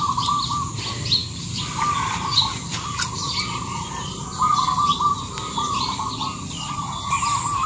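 Birds singing, one repeating a short warbling phrase over and over at a steady pitch, with fainter higher chirps around it.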